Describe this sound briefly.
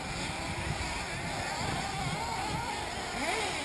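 1/8-scale nitro RC buggies running on the track, their small two-stroke glow engines revving up and down in high-pitched rising and falling whines.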